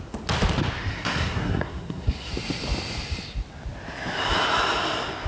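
A woman breathing deeply while lying in a yoga stretch: two long breaths, the second a deep inhale about three and a half seconds in. A few soft thuds of movement on the mat come first.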